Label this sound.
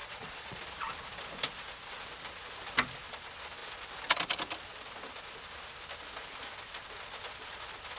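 car engine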